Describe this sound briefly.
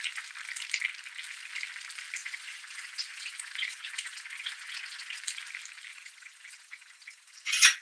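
Kimchi katsu-nabe broth bubbling and crackling in a shallow pan as it simmers.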